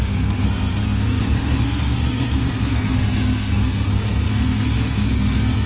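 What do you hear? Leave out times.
A freshly rebuilt 540 cubic-inch big-block Chevy V8 in a 1969 Nova fires on its first start and runs at a fast idle.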